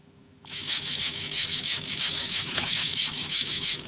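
Small hobby servos in a 3D-printed MobBob biped robot whirring and buzzing in a rapid, fluttering run as the robot carries out a repeated movement commanded over Bluetooth, starting just under a second in.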